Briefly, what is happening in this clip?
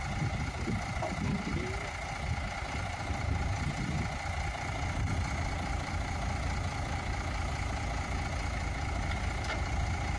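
Heavy diesel earthmoving machine engine running.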